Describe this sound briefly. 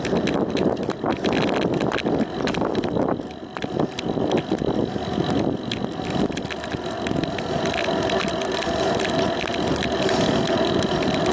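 Bicycle riding on a paved path, heard from a camera on the bike: wind on the microphone, tyre noise and frequent small rattles and knocks from bumps.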